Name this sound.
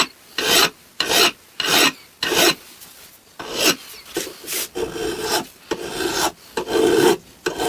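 hand file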